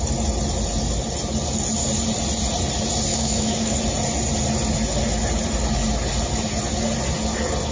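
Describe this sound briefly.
Steady sizzling hiss of food frying in a pan on the stove, over a steady low hum.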